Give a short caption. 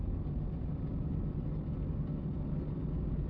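Detroit Diesel 12.7 engine of a Freightliner Classic XL truck running under way, heard from inside the cab as a steady low drone whose pitch shifts as it pulls.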